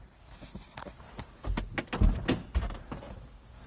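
Handling and movement noise: a few sharp knocks and bumps with rustling, bunched together a little past the middle.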